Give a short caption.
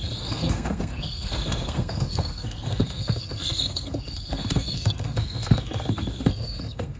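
Pigeons in a loft, with wing flaps and a few knocks, under repeated short high chirping bird calls.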